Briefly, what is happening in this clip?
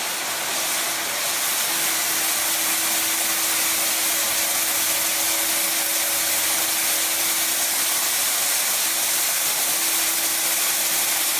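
Rotary floor sanding machine with a dust-extraction hose running on a wooden parquet floor.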